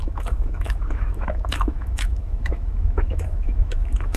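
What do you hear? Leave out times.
Close-miked chewing and biting of soft chocolate cake taken off a spoon, with frequent short, sharp wet mouth clicks, over a steady low hum.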